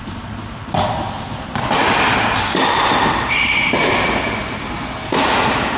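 A tennis racket strikes a red low-compression ball about half a second in, then several further knocks of the ball bouncing follow over the next few seconds, each with a long echo from a large indoor tennis hall.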